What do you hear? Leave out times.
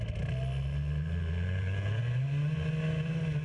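Onboard sound of a Junior X30 kart's 125cc two-stroke engine at racing speed, revving up on the straights and dropping through the corners.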